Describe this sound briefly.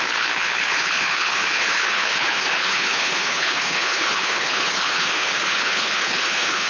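Pump-up foam sprayer's nozzle hissing steadily as it lays foam on a car, while the electric bicycle pump attached to it runs with a faint whine to keep the tank pressurised.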